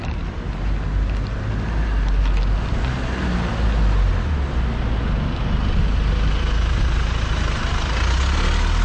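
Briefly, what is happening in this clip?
Street traffic.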